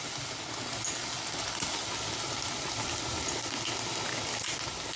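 Broccoli and red and green bell pepper frying in oil in a nonstick kadhai over a low gas flame: a steady soft sizzle with scattered crackles.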